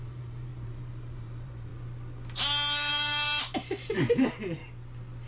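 DeWalt cordless oscillating multi-tool squeezed for about a second midway through, a steady high-pitched buzz. A short voice-like sound follows, and a steady low hum runs underneath.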